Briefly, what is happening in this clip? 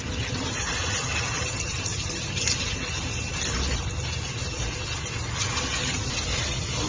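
Water running steadily from a kitchen sink's pull-down sprayer, splashing over two puppies and into the sink.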